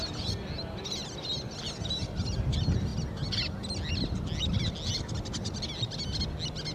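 Least terns calling: a busy run of short, high chirps, thickest in the middle, over a steady low rumble.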